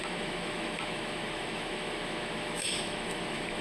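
A few light metallic clicks of a thin hand tool working at the parts in a piston pump's body, the sharpest a little before three seconds in, over a steady low hiss.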